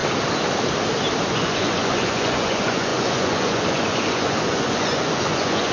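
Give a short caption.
Rainforest background of a steady, even rushing hiss.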